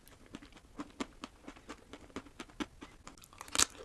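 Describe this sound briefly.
Close-miked eating of chocolate-coated ice cream.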